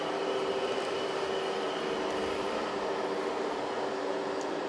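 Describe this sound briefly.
Radio-controlled skip-loader truck's motors running with a steady whine as its arms lift a loaded skip.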